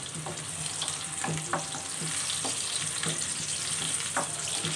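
Sliced onions sizzling in hot oil in a karahi, with a spatula scraping and knocking against the pan in a steady run of light strokes as they are stirred.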